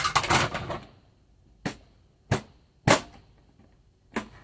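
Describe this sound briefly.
Scattered clicks, taps and rustling of things being handled.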